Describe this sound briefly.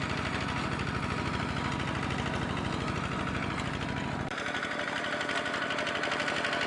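Kubota RT140 walk-behind tractor's single-cylinder diesel engine running steadily under load as it ploughs through paddy mud.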